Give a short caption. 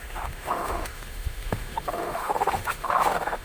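Native hens clucking softly.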